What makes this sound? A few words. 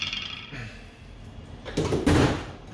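hard drive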